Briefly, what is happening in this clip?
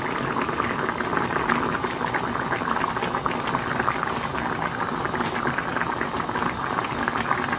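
Thin puti fish curry gravy bubbling at a hard boil in a frying pan: a steady, dense crackle of popping bubbles.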